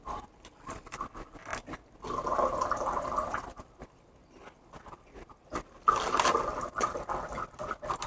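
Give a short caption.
Eating sounds: a utensil scraping and scooping cottage cheese from a cup.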